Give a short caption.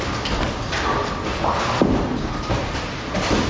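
Bowling alley din: bowling balls rolling down the lanes with a continuous rumble, and pins being knocked down with repeated clattering knocks and thuds.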